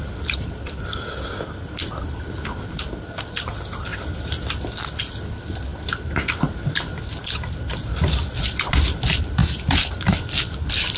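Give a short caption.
Close-up chewing of a mouthful of rice and rohu fish curry eaten by hand, with many sharp wet mouth clicks scattered throughout.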